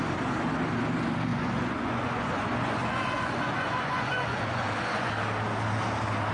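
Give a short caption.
Motorcycle engines running amid road traffic noise.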